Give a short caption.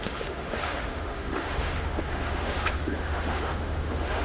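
Steady rushing of stream water at a spillway, a continuous deep rumble, with irregular light knocks of footsteps as someone walks.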